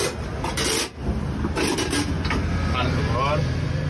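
A metal utensil clattering and scraping in a steel bowl as pasta is mixed, in a few short bursts, over a steady low hum.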